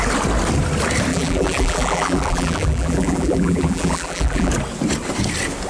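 Wind buffeting the microphone on open water, with choppy sea washing against a small boat's hull.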